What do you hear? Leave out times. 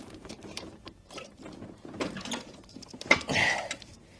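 Light knocks, clicks and scrapes of a Peugeot 306 HDi gearbox being lifted and slid on a jack toward the engine to engage the clutch.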